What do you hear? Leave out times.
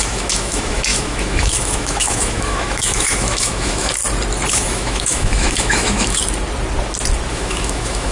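A person biting and chewing a crispy fried chicken burger, with many sharp, irregular crunches.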